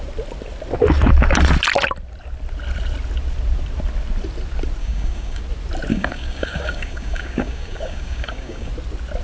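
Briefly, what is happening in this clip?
Muffled underwater noise heard through a camera's waterproof housing.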